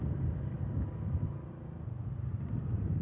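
Honda CG125's single-cylinder four-stroke engine running steadily while the motorcycle rides along, mixed with wind and road noise on the microphone.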